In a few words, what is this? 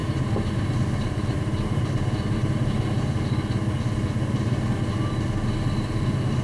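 engine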